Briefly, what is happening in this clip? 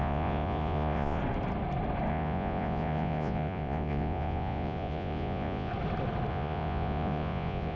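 Steady road noise of a vehicle driving on a wet road in rain: engine, tyre and wind noise running together without a break.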